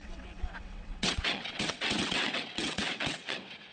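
A rapid volley of shotgun fire from several hunters at once, many shots overlapping, starting a little over a second in and lasting about two seconds.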